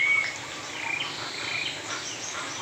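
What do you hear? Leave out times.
Birdsong: many short chirps and quick trills from several birds, scattered throughout.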